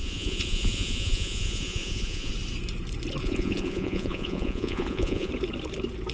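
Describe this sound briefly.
Scuba diver's regulator breathing underwater: a hiss on each inhalation alternates with a burst of bubbling on each exhalation, about five slow breath cycles.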